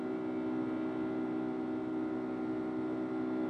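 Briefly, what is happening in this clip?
Boeing 757-200 jet engines at climb thrust heard from inside the cabin during takeoff and initial climb: a steady drone with several held tones over a rushing noise, slowly growing louder.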